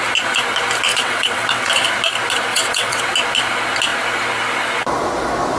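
Metal spoon clicking and scraping inside a plastic food processor bowl, knocking out stuck grated cheese: a quick run of light clicks, about four a second, that stops about three and a half seconds in.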